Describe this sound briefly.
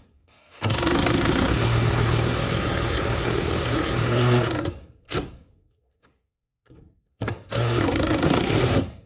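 Cordless impact driver running lag bolts through a steel mounting bracket into the wall, in three runs.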